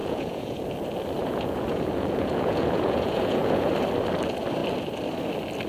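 Wind buffeting a helmet-mounted camera's microphone and bicycle tyres rolling over a dirt trail, a steady rushing rumble with small scattered clicks and rattles.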